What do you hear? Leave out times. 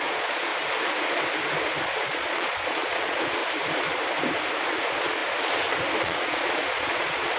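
Heavy rain pouring down steadily: a dense, loud hiss with no let-up.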